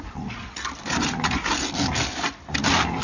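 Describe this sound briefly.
Dogs growling in a run of short, low growls one after another while tugging a rope toy between them in play: a German Shepherd and an American Staffordshire Terrier.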